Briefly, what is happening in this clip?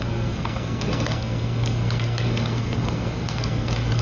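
Small hand screwdriver turning a screw into the rivet that joins a plastic kyphosis arm to a back brace, giving irregular light clicks and ticks. A steady low hum runs underneath.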